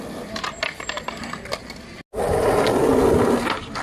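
Skateboard on concrete: sharp clacks of the board and trucks about a second in, then the wheels rolling, ending in more clacks near the end. The sound cuts out for a moment just past halfway.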